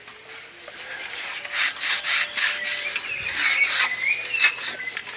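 Sandpaper rubbed by hand over dirty wood in short, irregular strokes, starting about one and a half seconds in.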